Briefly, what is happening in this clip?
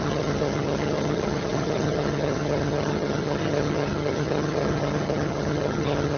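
RMT TGB14 CNC pipe-threading machine running, its rotating tool head machining the flanged end of a stationary ductile iron pipe.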